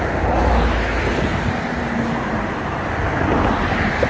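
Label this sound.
wind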